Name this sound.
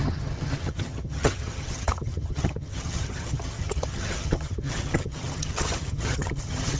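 wind noise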